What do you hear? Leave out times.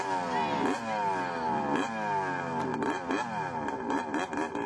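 Several dirt bike engines revving and riding at once, their pitches rising and falling over one another as they accelerate and shift.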